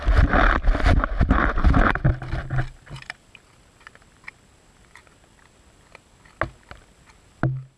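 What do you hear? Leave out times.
A Vizsla dog gnawing and crunching a raw carrot right at the microphone. There are two spells of dense crunching.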